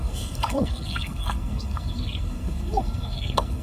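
Hands squelching and sloshing in muddy water at the bottom of a dug pit while groping for eels, with short wet splashes and clicks, over a steady low rumble and faint high chirping.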